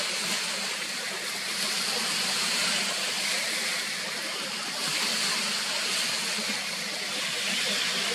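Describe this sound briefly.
Lake waves washing against the shore.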